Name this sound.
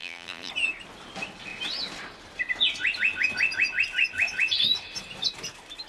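songbird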